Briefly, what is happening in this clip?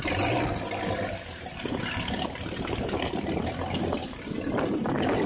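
Jeep Cherokee XJ engine revving as its tires spin in deep mud, the Jeep stuck.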